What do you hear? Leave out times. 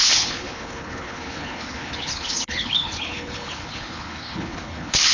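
ATI/Nova AT-97 Elite break-barrel air rifle firing .177 pellets.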